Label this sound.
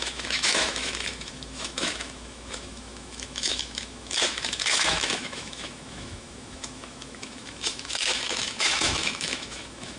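card pack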